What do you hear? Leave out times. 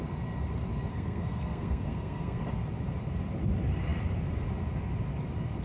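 Running noise of the Kuroshio limited express heard from inside a passenger car: a steady low rumble of wheels on rails with a faint steady whine and a few sharp clicks.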